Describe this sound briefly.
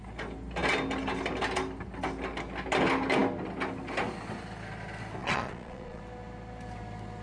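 Hitachi tracked excavator's diesel engine running steadily while it pushes rubber trees over, with clusters of sharp knocks and cracks from the bucket and breaking wood, and some metallic squeals in between.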